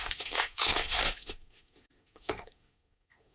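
Foil Pokémon Darkness Ablaze booster pack wrapper being torn open, a crackly crinkling tear lasting about two seconds. Later come two short faint ticks.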